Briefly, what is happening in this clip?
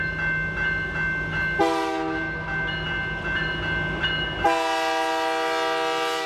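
Canadian Pacific diesel freight locomotive's multi-chime air horn sounding the grade-crossing signal: long, long, short, long.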